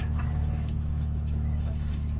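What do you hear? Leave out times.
Scattered metallic clinks and knocks as a twin-disc clutch assembly is shifted and seated onto the flywheel's alignment dowels.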